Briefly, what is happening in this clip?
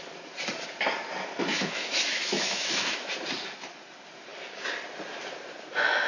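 Books being moved about and pushed into place on a crowded bookshelf: a string of scrapes, rustles and knocks of books against each other and the shelf.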